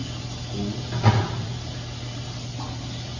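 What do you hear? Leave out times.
Kitchen clatter at the sink: dishes and utensils knocked and clinked now and then, a few sharper knocks standing out, over a steady low hum.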